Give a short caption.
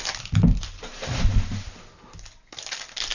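Trading-card pack wrappers being torn open and crinkled while cards are handled, an irregular rustling with a few dull bumps.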